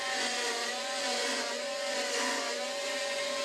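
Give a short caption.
Bravo Prodegy 3030 CNC router cutting a curved profile in wood.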